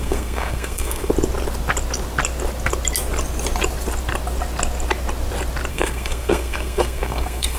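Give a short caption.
Close-miked eating sounds: chewing and biting on spicy rice-cake and dumpling soup, with many short sharp clicks and smacks.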